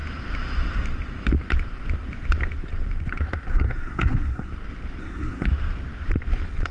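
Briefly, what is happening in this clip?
Snowboard sliding and scraping over chopped-up, tracked snow, with many sharp knocks as the board chatters over bumps, all under low wind buffeting on the camera's microphone.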